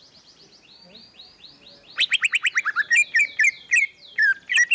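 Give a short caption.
Cucak ijo mini, a small leafbird, singing and calling: clusters of sharp, quick chips, short warbled trills and brief buzzy notes.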